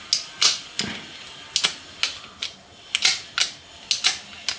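A thin steel blade scraped and flicked against the teeth of a metal Beyblade's gold metal ring, striking sparks: about a dozen sharp metallic clicks at uneven intervals, the loudest about two-thirds of a second in.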